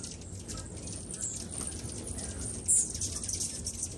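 A crowd of hummingbirds at feeders, chirping in rapid, high-pitched chips over a steady low hum. One louder, sharper chirp stands out about three seconds in.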